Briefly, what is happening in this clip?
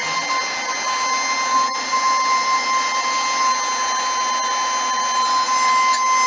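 Wet/dry shop vacuum running with a steady high whine while sucking water off the flooded floor at the base of a gas water heater through a narrow hose.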